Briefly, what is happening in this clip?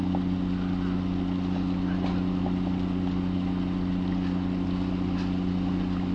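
Fishing boat's engine running steadily, a low even hum that does not change.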